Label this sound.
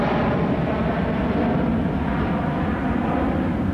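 aircraft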